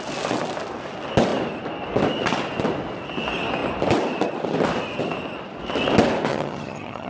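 New Year's Eve fireworks and firecrackers going off: a string of irregular sharp bangs over continuous crackling.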